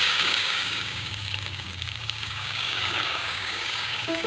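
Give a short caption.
Ground spice paste with lemongrass and leaves sizzling in hot oil in a wok while a spatula stirs and scrapes it.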